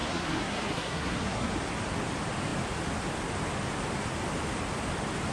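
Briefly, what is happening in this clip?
Mountain creek rushing over rocks in small cascades, a steady rush of water that grows gradually louder, with a couple of brief knocks.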